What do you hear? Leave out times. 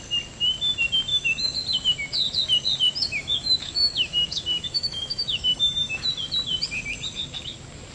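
Jongkangan (ashy tailorbird) singing in three long bouts of rapid, high chirps and trills separated by short pauses.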